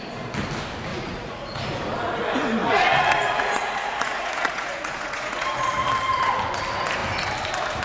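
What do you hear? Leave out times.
Basketball bouncing on a hardwood gym floor during play, with short high sneaker squeaks and shouting voices, all echoing in a large gymnasium.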